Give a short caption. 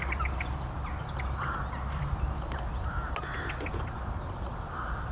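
Small birds calling: scattered short chirps.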